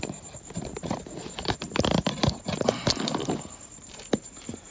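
Handling noise close to the microphone: irregular clicks, taps and rustles as a phone is fitted onto a stand, busiest in the middle. A steady high-pitched whine runs underneath.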